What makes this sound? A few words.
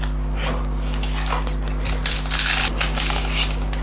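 card pack wrapper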